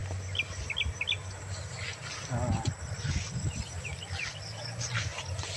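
A bird chirping outdoors: a quick series of short, high chirps in the first second and a half, then a few more chirps around three seconds in.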